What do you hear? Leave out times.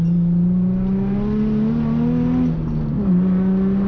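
Nissan 350Z's V6 engine driven hard, loud.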